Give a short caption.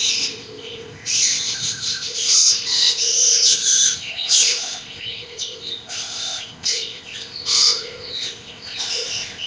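Downy parrot chick making raspy, hissing begging calls in quick repeated bouts.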